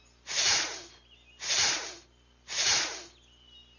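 A voice making the letter F's sound three times: a long hissing "fff", each about two-thirds of a second, with short gaps between.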